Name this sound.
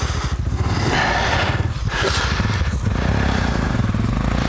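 motorcycle engine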